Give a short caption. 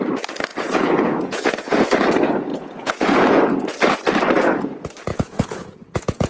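A volley of shotgun fire from several duck hunters shooting at once.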